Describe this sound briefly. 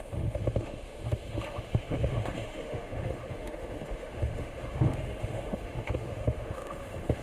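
Spinner dolphins whistling underwater.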